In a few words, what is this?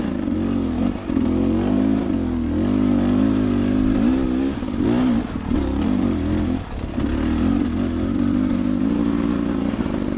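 dirt bike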